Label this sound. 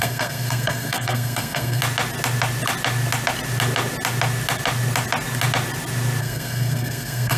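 radio buttons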